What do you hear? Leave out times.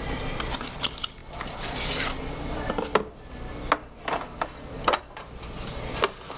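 Hands handling and opening a boxed hockey card product on a wooden table.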